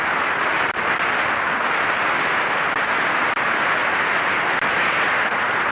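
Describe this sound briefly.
Steady rush of wind and water from an A-Class catamaran sailing at about ten knots, heard as an even hiss on the camera's microphone, with hull spray visible alongside.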